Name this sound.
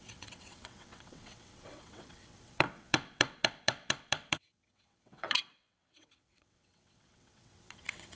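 chisel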